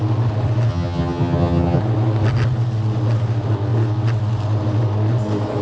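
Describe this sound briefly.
Kobalt 80-volt brushless battery push mower running with a steady hum, its 21-inch deck's blade cutting through tall, overgrown grass. A few short high chirps and occasional light ticks sound over it.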